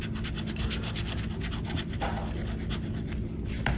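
Plastic scratcher tool scraping the coating off a scratch-off lottery ticket in quick, short strokes, faint. One sharp click comes just before the end.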